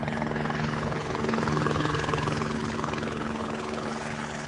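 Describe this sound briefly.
Steady engine drone of a coast guard surveillance aircraft, heard from on board.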